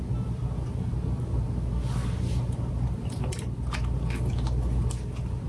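Lip gloss being applied with a wand applicator, the lips smacking and pressing together in a series of small sticky clicks over the second half, over a steady low hum.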